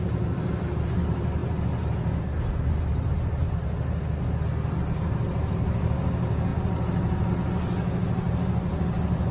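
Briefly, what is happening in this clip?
Goods truck's diesel engine running steadily while cruising, heard inside the cab as a loud, even low drone mixed with road noise.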